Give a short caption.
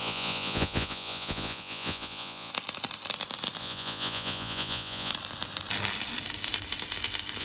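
Stick (shielded metal arc) welding on steel: the arc of a coated electrode crackling and sizzling steadily as a bead is run.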